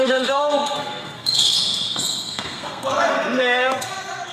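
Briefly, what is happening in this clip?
Indoor basketball game on a wooden court: the ball bouncing and players' voices shouting, echoing in a large hall.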